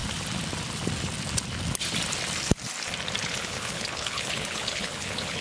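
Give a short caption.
Marinated, besan-coated chicken pieces frying in hot oil: a dense, steady sizzle and crackle, with a few sharper pops.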